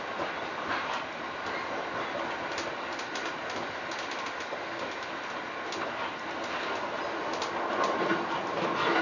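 E531 series electric train running at speed, heard from the driver's cab: steady wheel-on-rail noise with sharp clicks of the wheels over the track, the clicks louder and more frequent near the end.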